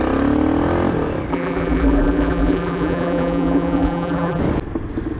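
Motorcycle engine pulling away and accelerating, its pitch rising, dropping back at a gear change about a second in and again past four seconds, then holding steady at cruising speed. Wind rushes on the bike-mounted microphone.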